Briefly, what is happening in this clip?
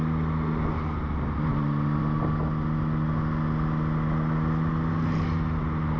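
Motorcycle engine running under way, its note rising and falling with the throttle, with a few sharp dips in pitch.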